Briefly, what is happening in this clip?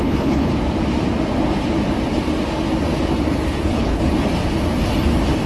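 Rail grinding machine working along the track: a steady, unbroken roar of its grinding stones on the rails together with its running machinery. The grinding is taking off the burrs that train wheels leave on the rail heads.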